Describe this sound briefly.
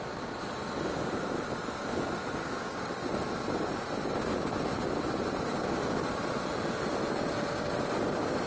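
Motorcycle riding at highway speed.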